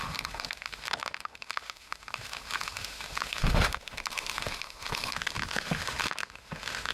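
Heavy rain pouring onto open water, with drops striking close by in a dense, irregular crackle. A heavier thump comes about three seconds in.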